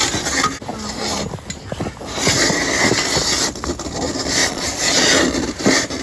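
Hand-cranked ice auger's blades cutting down through pond ice, a continuous scraping grind that swells and fades unevenly as it is turned.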